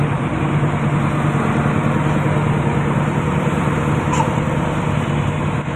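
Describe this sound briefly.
Diesel engines of heavy trucks, a tanker and a container tractor-trailer, crawling slowly up a climb close by: a steady low engine drone.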